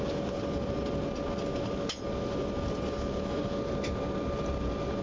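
Cabin noise inside an Embraer 190 rolling on the runway after touchdown: a loud, steady engine hum with a held tone over a low rumble. A few sharp clicks cut through, the loudest about one and a half seconds in.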